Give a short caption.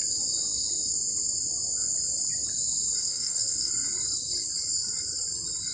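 Steady, high-pitched insect chorus that runs without a break over a faint low rumble.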